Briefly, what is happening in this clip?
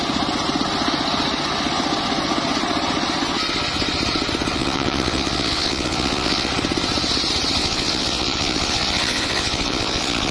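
Engine-driven homemade table circular sawmill running steadily, with its blade sawing a teak log.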